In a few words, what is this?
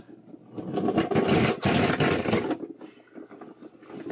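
deflating inflatable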